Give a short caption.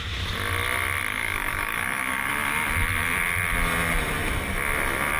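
Dirt bike engine running hard, its pitch repeatedly rising and falling as the throttle opens and closes over the track.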